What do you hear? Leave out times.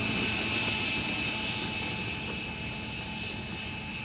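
Electric ducted fan of a CARF Spark model jet, a Stumax 110 mm fan, running with a steady high whine as the model rolls along the grass.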